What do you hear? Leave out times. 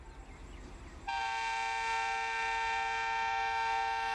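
Diesel locomotive horn sounding a chord of several notes in three blasts: a long one, a longer one.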